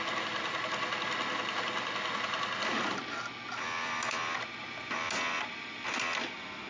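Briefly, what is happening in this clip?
Sony SLV-595HF VCR's tape mechanism.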